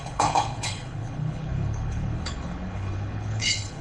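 Whole dried cloves tipped from a small bowl into a hammered stainless-steel kadai, with a few separate metallic clinks, the loudest about half a second in. A faint low hum runs underneath.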